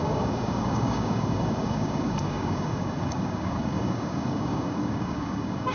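Steady road-traffic rumble, with one short, flat-pitched vehicle horn toot lasting under a second about five and a half seconds in.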